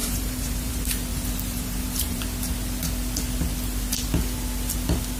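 Clear slime being kneaded, pinched and poked by fingers, giving faint, irregular sticky clicks and pops, over a low steady hum.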